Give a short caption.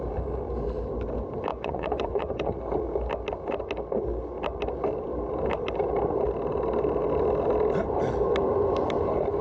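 Steady rush of wind on the microphone and tyre noise from a road bicycle descending at speed.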